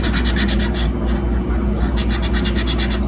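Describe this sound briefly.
A felt-tip marker scribbling on paper in quick, faint back-and-forth strokes, colouring in a small area.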